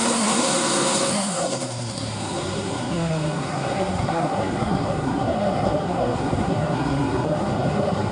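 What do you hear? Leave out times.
Case IH Light Pro pulling tractor's engine at full throttle under load.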